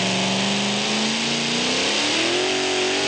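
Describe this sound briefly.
Supercharged engine of a super modified two-wheel-drive pulling truck running hard under load.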